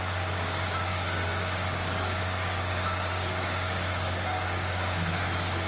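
Fishing boat's engine running steadily under way, a loud, even low drone heard on deck.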